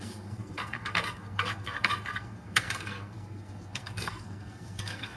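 Spoon stirring and scraping thick peanut sauce in a ceramic bowl, in irregular strokes with clinks against the bowl and one sharp clink about two and a half seconds in, over a steady low hum.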